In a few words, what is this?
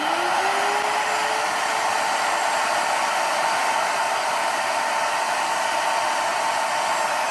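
router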